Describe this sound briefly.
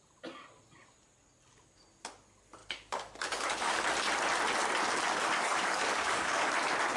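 Large crowd applauding.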